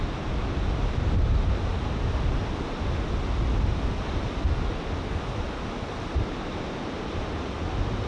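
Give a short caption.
Steady roar of breaking ocean surf, with wind buffeting the microphone in irregular low gusts.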